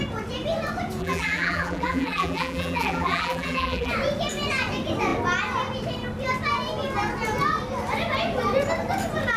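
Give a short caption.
Many children's voices chattering and calling over one another throughout, with a steady low hum underneath.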